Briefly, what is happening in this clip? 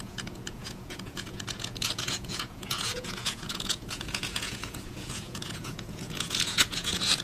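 Foam 3D puzzle pieces scraping and rubbing as they are handled and pressed into place.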